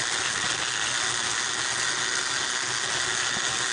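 Sky bicycle rolling along its steel cable as it is pedaled: a steady mechanical whirring and rattling from its wheels and drive.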